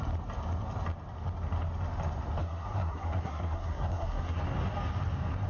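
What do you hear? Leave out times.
Loud, deep rumble of the Mirage volcano show, the eruption effects booming over its loudspeakers as the fire jets burn.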